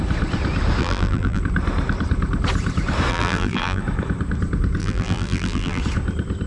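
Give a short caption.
A small engine running steadily.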